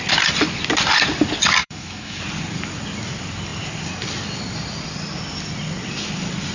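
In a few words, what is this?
hoe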